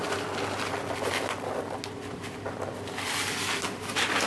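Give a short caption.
Porridge oats being scattered onto a carpet: light rustling and pattering in several short bursts.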